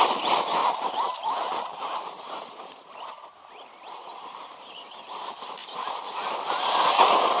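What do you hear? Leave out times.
Electric RC monster truck's brushless motor and drivetrain whining over dirt, swelling and fading as the truck accelerates, turns and passes close.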